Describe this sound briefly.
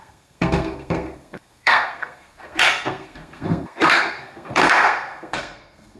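A heavy old solid-wood door being handled and fitted into its frame.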